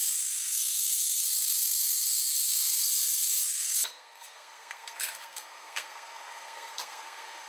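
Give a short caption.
Angle grinder grinding a welded square-steel frame, a loud, steady hiss whose motor pitch wavers under load.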